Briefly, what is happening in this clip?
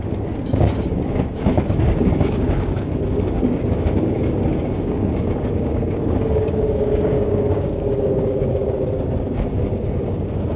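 Cabin sound of a twin-engine Piper Seneca III touching down.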